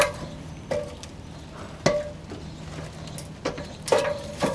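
Aluminium extension ladder clanking under someone's feet as they climb it: about six sharp knocks at uneven intervals, each with a brief metallic ring.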